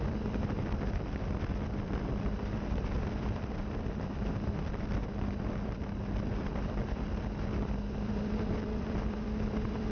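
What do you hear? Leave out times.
Off-road vehicle engine running at a steady cruising speed, its pitch holding nearly level, over a constant rush of wind on the microphone and rumble from the dirt trail.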